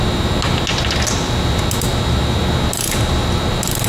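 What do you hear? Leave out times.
Socket ratchet tightening spark plugs: scattered metallic clicks and clinks at an irregular pace.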